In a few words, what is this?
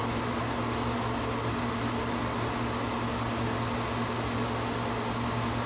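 electrical hum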